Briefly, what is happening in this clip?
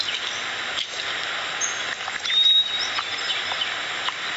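Small birds chirping again and again in short rising and falling calls.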